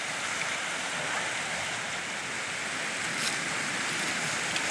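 Steady wash of sea waves on a rocky shore.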